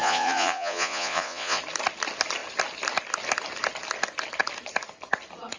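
Audience applauding, opened by one voice cheering on a rising-then-falling note in the first second; the clapping thins out and fades toward the end.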